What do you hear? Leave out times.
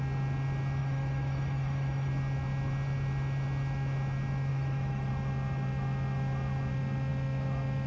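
Opterra flying wing's electric motor and propeller running at steady throttle in flight: a loud, steady drone that holds one pitch, with a ladder of higher tones above it.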